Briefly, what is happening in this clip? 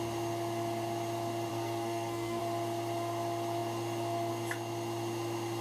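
Steady machine hum with several fixed pitches over a faint hiss, unchanging throughout.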